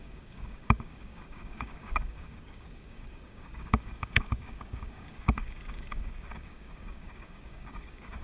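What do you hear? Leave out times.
Mountain bike rolling fast over a gravel track: tyres crunching on the loose surface while the bike rattles and knocks sharply over bumps, many times, over a low rumble of wind on the microphone.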